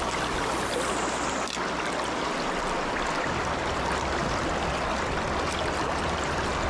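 Steady rushing of river current flowing past, with one short sharp click about one and a half seconds in.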